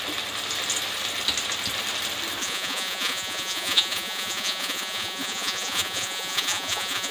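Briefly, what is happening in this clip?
Flour-coated chicken breast shallow-frying in oil in a nonstick pan.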